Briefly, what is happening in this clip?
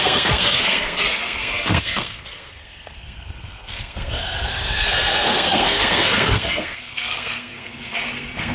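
Traxxas Sledge 6S RC monster truck's brushless electric motor whining as it revs up and down, with several sharp knocks as the truck hits the ground off jumps.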